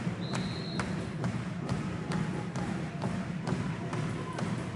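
Fans' big drum beaten in a steady rhythm, about two beats a second, over the noise of a crowded sports hall. A short whistle blast, typical of the referee's signal for serve, sounds about half a second in.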